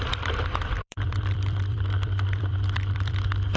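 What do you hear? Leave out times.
Heavy rain with a steady low hum underneath and sharp taps of drops hitting close by. After a brief cut, a quieter steady rain hiss.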